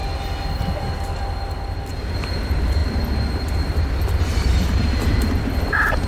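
Approaching freight train's diesel locomotives rumbling low and steady, growing louder about two and a half seconds in, with a brief high-pitched tone near the end.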